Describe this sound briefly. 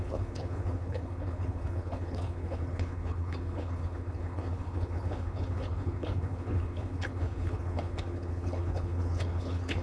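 Close-miked eating sounds: chewing with many small wet clicks and smacks at irregular moments, from mouthfuls of stir-fried water spinach with omelette and rice. A steady low hum runs underneath.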